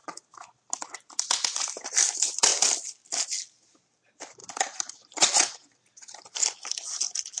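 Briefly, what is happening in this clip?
Foil-wrapped trading card packs crinkling and a cardboard mini box being handled, in irregular rustling bursts with a few sharp clicks.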